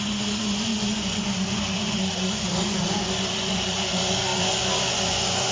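Turbocharged Dodge diesel pickup's engine at full throttle under load during a sled pull, holding a steady high pitch.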